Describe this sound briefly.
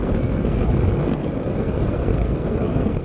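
Model train running on metal track, heard from a camera riding on the train: a steady, loud rolling rumble of wheels on rails.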